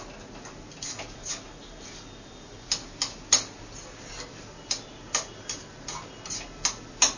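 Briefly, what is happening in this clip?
A metal spatula stirring chopped bitter gourd in a metal kadai, clinking and scraping against the pan in quick irregular strokes.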